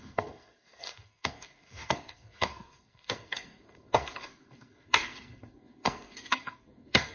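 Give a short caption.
A blade chopping again and again.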